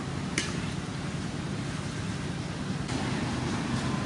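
Water boiling hard in a large aluminium wok over a fire, a steady bubbling rush. A sharp metallic click comes about half a second in, and near the end water splashes back into the pan as it drains from a mesh strainer.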